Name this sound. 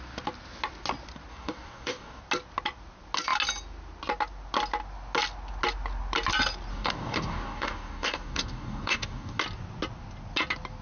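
hammer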